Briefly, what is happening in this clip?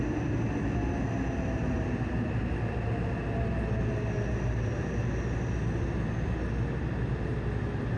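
Running noise inside a Yokohama Municipal Subway 3000N car, a steady low rumble of wheels on rail.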